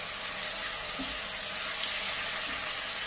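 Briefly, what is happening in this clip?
Raw chicken pieces sizzling in hot oil in a pot, with onion, while being stirred with a silicone spatula.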